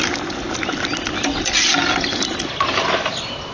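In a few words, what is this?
ladle stirring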